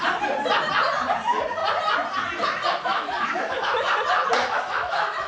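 Several people laughing together, with overlapping chatter and exclamations mixed in.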